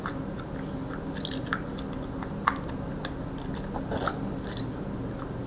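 Small plastic game pieces clicking and crackling as they are handled and pressed together, with scattered sharp clicks over a steady low hum.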